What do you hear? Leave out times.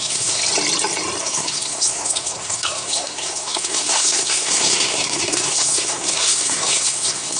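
Water running from a tap and splashing, with scattered light knocks and clinks throughout.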